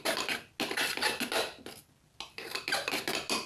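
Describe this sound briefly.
Metal spoon stirring a glue, detergent and shredded toilet-paper slime mixture in a glass bowl, scraping and clinking against the glass in quick, busy strokes.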